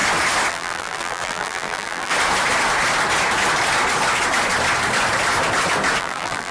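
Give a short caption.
A group of people applauding, a steady, dense patter of handclaps.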